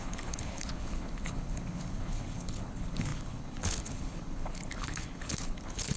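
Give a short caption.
Several people chewing and crunching mouthfuls of dry puffed rice (murmura) with sev, and hands scooping through the puffed rice on the plate: a steady run of small crackles and crunches.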